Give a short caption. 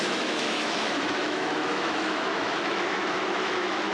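Engines of dirt-track race trucks running at racing speed, several at once, their pitch rising and falling as they lap the oval.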